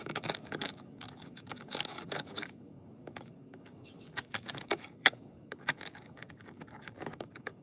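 Rotten, termite-damaged wood of a door frame being chipped and pried away with a hand tool: a fast, irregular run of cracks, snaps and scrapes as splinters break off and drop, with a short lull about two and a half seconds in. The footage is sped up to double speed.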